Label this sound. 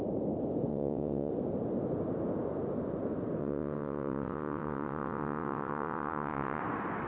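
noise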